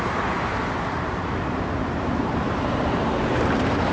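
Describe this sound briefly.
Road traffic: motor vehicle engines running and tyres hissing as vehicles pass close by, one after another.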